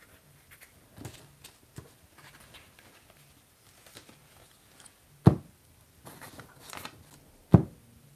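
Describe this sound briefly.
Soft rustling of paper cutouts being handled on a table.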